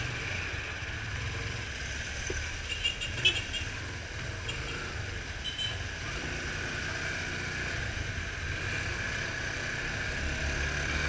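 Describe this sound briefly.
Yamaha Fazer 250's single-cylinder engine and the surrounding traffic, muffled as heard through a sealed waterproof camera housing, with an uneven low rumble.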